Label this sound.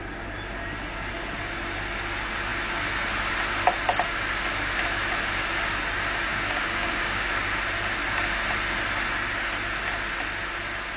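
hard disk drive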